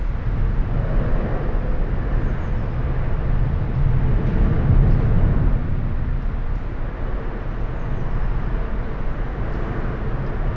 deep drones below the highway bridge (Rodenkirchener Autobahnbrücke)
(Sony PCM D50, Primo EM172)